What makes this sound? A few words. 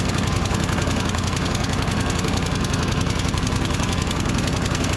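lawn mower engine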